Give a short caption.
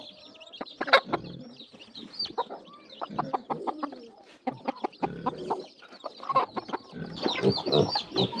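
Chicks peeping rapidly and continuously in high, short chirps, with a hen clucking beneath them.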